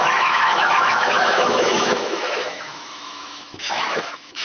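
BestArc BTC500XP plasma cutter's torch on a CNC table cutting through thick steel plate: a steady hissing rush of compressed air and arc. It is louder for the first two seconds, then quieter, with a few short drop-outs near the end. The cut is running at a reduced feed rate, slowed because the sparks had been shooting back up, a sign of travelling too fast.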